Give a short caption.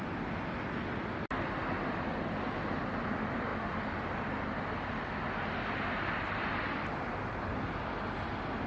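Steady outdoor background noise: a constant rush with a faint low hum under it, unchanging throughout.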